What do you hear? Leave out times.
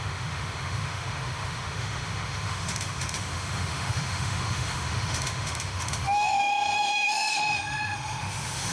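Class 58 steam locomotive 58 311 with its train approaching, the low running rumble growing steadily louder.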